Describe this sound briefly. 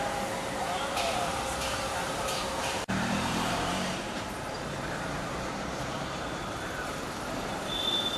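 Street traffic ambience: passing vehicles with a steady hum, some short high squeals and distant voices.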